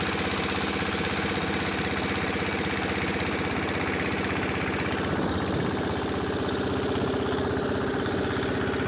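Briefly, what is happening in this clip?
A pompong's engine running steadily while the boat is underway, with a steady rush of water and wind over it.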